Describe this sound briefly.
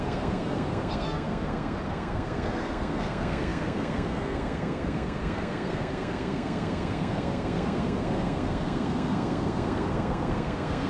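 Ocean surf breaking and washing up the beach in a steady rush, with wind on the microphone and a few short, high gull calls.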